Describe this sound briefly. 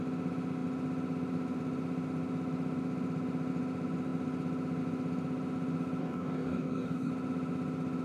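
Grain bag extractor running steadily while it unloads grain through its auger into a trailer.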